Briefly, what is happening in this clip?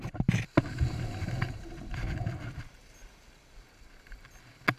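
Waves washing against rocks.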